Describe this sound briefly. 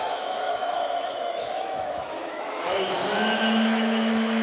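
Live arena sound of a basketball game: the ball dribbled on the hardwood court over a steady crowd din.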